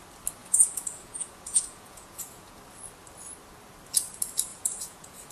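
Small plastic parts of a phone holder mount clicking and rattling in the hands as they are handled and fitted together, in two short clusters of sharp clicks.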